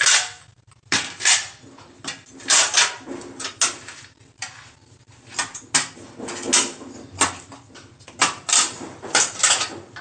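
Hammer blows driving nails into wooden roof framing: sharp, sudden strikes, roughly a dozen at uneven intervals of about a second.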